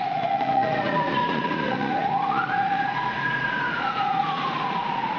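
A vehicle siren wailing over busy road traffic: a tone falling slowly, then sweeping up a little before halfway, holding, and falling slowly again.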